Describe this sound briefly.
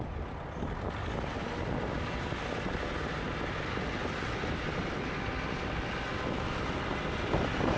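A 1978 Case 580C loader backhoe's engine running as the machine drives and turns on gravel.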